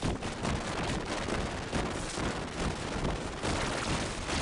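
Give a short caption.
Loud, harsh crackling noise, like heavy static: the commercial's soundtrack distorted beyond recognition by an editing effect.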